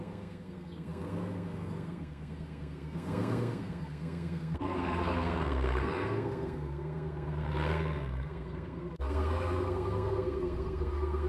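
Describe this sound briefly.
2016 Dodge Challenger SRT Hellcat's supercharged 6.2-litre V8 running and revving, in a few short clips cut together.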